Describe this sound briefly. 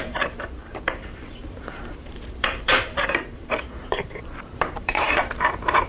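Hammer striking a steel punch set against a steering stem bearing race in a Honda CRF250 frame: a run of light metallic taps in uneven clusters.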